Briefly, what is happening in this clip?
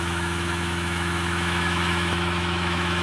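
Adams pulsed electric motor generator running with its generator output short-circuited: the spinning rotor and pulsed drive coils make a steady electrical hum.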